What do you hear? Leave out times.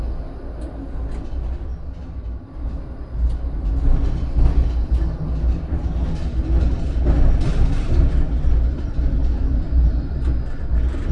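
Vario LF2+ tram running on its rails: a steady low rumble with repeated clicks of the wheels over the track.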